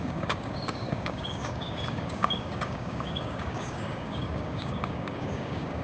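Hoofbeats of a Thoroughbred horse trotting on a hard-packed dirt lane, growing sparser and fainter as it moves away.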